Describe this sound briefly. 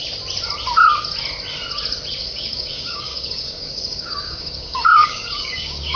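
Birds calling in forest.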